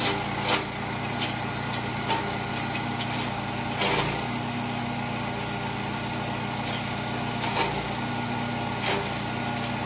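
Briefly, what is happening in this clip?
TK100WC chipper/shredder running steadily under engine power.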